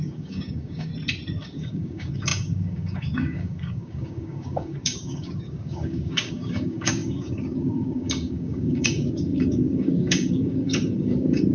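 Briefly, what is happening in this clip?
Close eating sounds: chewing and mouth clicks from a mouthful of chicken noodles and chicken feet, a series of sharp short clicks, with the odd clink of a utensil against a ceramic bowl, over a steady low background murmur.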